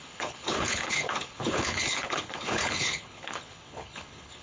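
Honda Vario 110 scooter being kick-started with its battery disconnected: about two seconds of kickstarter clatter as the engine turns over without firing. It won't start because the regulator-rectifier connector has come loose, leaving no charging current.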